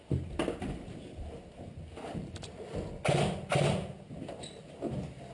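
Light knocks and scuffs, then two loud, sharp thuds about half a second apart a little over three seconds in.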